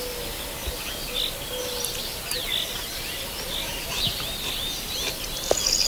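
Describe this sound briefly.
Several birds chirping and singing, with a couple of clicks of a steel knife and fork against a wooden plate.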